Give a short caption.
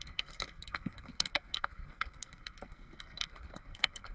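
Raindrops tapping irregularly and sharply on the camera and windscreen, close to the microphone, over the steady running of a Honda ADV 150 scooter and its tyres on a wet road.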